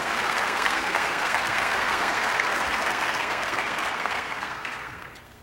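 Auditorium audience applauding after an answer, steady for about four seconds and then dying away near the end.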